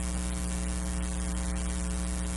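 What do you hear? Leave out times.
Steady electrical mains hum with a faint hiss beneath it.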